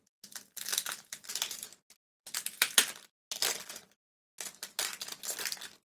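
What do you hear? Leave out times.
Foil wrapper of a Pokémon card booster pack crinkling and tearing as it is opened by hand, in a string of short bursts with brief pauses between them.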